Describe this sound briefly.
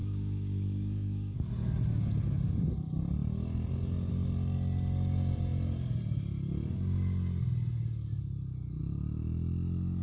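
ATV engines running.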